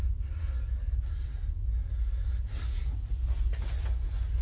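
Steady low rumble, with faint breathy hisses about three and four seconds in.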